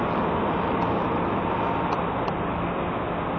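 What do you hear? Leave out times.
Steady, loud rushing noise with a faint low hum running under it.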